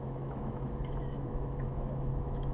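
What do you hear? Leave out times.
Boat motor running with a steady low hum and a faint constant whine.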